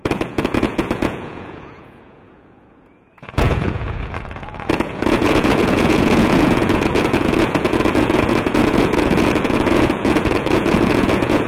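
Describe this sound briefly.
Fireworks display.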